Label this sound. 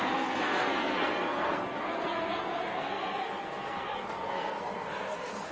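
ship engine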